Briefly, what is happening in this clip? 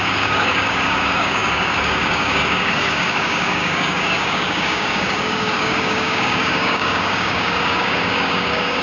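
Ashok Leyland MSRTC bus's diesel engine heard from inside the cabin, pulling along the highway.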